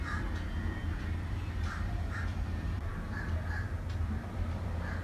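Short bird calls, mostly in pairs every second or two, over a steady low hum.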